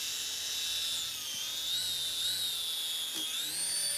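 Braha iFly flying toy's twin counter-rotating propellers whirring with a high whine as it flies free. The pitch wavers up and down and rises briefly near the end.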